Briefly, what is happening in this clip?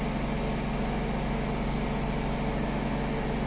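Siemens C651 train car standing at a station with its doors open: a steady hum from its onboard equipment, with several low tones held throughout.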